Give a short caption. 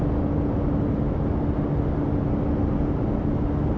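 Bajaj 125cc single-cylinder motorcycle engine held at high revs near top speed, a steady drone under loud, even wind rush.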